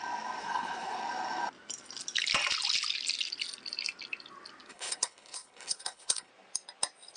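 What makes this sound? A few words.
pouring liquid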